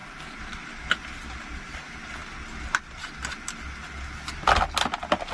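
Garlic frying gently in oil in a small pan on a camping stove's lowest flame, a faint steady sizzle, with scattered clicks of a utensil on the pan and a brief run of louder clatter near the end.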